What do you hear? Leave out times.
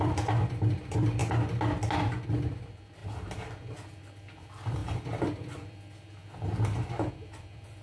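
Metal spoon scraping and knocking against the inside of a stainless steel pot while stirring a thick, sticky rice mixture.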